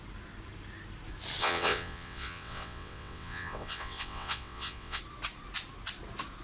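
Wooden pestle pounding onions in a stone ground mortar: two louder sharp knocks about one and a half seconds in, then a steady run of sharp knocks about three a second from about three and a half seconds in.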